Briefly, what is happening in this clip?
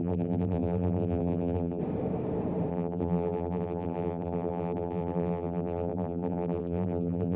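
Toyota MR2 (SW20) mid-mounted four-cylinder engine running steadily while driving, heard from inside the car with tyre and road noise.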